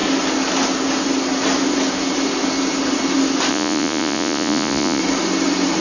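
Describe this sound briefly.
DBF-1000 continuous band sealer running with its air blower on: a steady motor hum under a rush of blowing air.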